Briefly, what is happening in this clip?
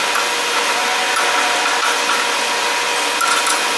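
Meat frying in a skillet on a Coleman camp stove: a steady, quiet hiss with scattered sharp pops and ticks.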